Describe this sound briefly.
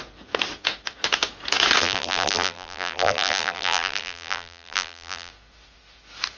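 Plastic packaging bag crinkling and rustling as it is handled and opened, in irregular bursts.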